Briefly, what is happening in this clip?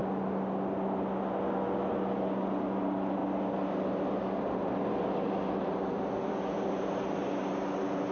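Paint spray gun hissing steadily as it sprays black paint.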